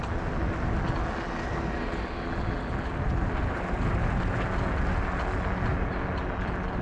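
Steady rushing noise of a bicycle ride on a paved road: wind over the microphone mixed with tyre rumble.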